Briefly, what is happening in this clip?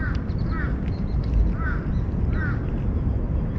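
A cat crunching dry kibble from a stainless steel tray.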